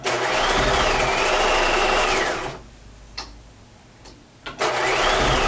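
Bernina sewing machine stitching through denim in two short runs. The motor whine climbs quickly, holds steady for about two seconds and winds down, then starts again about four and a half seconds in.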